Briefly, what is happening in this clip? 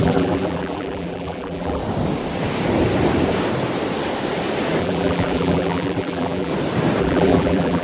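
Ocean surf breaking and washing ashore: a continuous rush that swells and eases several times, with some wind.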